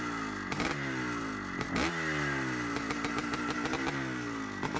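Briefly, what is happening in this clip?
A 1971 CZ 380's single-cylinder two-stroke engine, with barrel work and a 36 mm Mikuni carburettor, running and being revved by hand.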